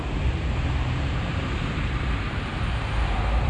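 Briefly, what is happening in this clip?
Steady low rumble of a Hong Kong double-decker electric tram ride heard from its upper deck, mixed with city road traffic.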